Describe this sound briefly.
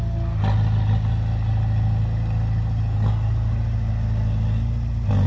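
Diesel engine of earthmoving machinery running steadily under work, with occasional short knocks.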